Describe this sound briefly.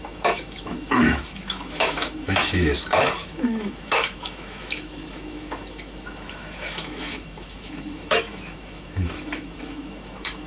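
Metal spoon clinking and scraping against a metal plate of rice and dal during a meal, with eating sounds.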